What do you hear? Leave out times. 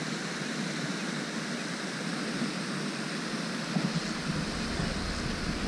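Steady rushing hiss of water from the pond's spray fountains, with a few faint ticks.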